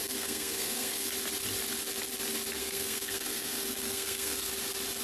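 Sliced onions and green bell peppers sizzling on a hot flat-top griddle, with scattered small pops and crackles over a steady low hum.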